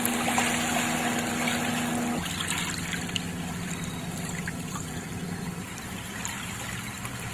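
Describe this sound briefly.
Small waves lapping and washing on a sandy, pebbly beach, swelling louder a few times.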